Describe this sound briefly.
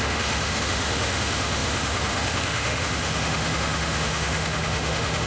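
John Deere two-cylinder tractor engine running under load as it pulls a weight-transfer sled.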